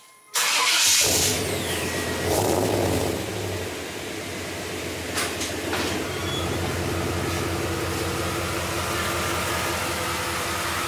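GMC pickup truck's engine heard at the tailpipe: a brief crank on the starter, catching within a second, a short rev about two and a half seconds in, then a steady idle.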